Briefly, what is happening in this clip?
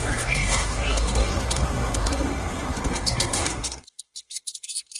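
Crisp rustling and clicking of straw under the dogs, over a low steady rumble.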